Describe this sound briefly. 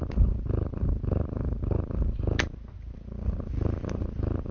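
Kitten purring, a low, rapid, pulsing rumble.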